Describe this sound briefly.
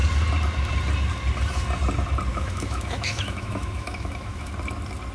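Water running and trickling, with a low rumble underneath, growing gradually quieter.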